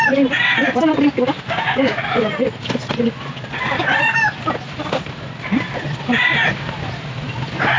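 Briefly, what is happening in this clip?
Chickens clucking and calling repeatedly.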